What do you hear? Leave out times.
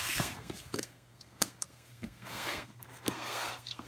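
Hands handling a mini die-cast toy monster truck and small plastic pieces: scattered light clicks and taps, with a few short soft swishes.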